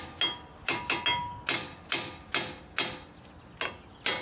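Hammer blows on a car's front brake disc, about a dozen strikes at an uneven two or three a second, each leaving a short metallic ring. The disc is being knocked loose from the hub.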